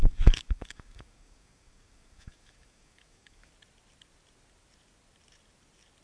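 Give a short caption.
Handling noise on a Water Wolf underwater camera's own microphone: a knock.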